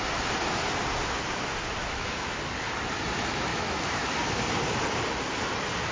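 Small ocean waves breaking and washing up a sandy beach: a steady wash of surf.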